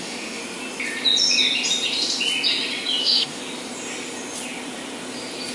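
A bird chirping in a quick run of high calls lasting about two and a half seconds, starting about a second in, over a faint low steady hum.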